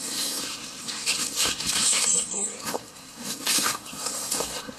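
Persimmon tree branches and leaves rustling as the fruit is handled and picked, with scattered sharp clicks and snaps. A few short high chirps come a little before the middle.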